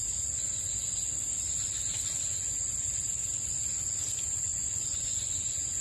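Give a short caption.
Steady high-pitched drone of insects chirring outdoors, unbroken throughout.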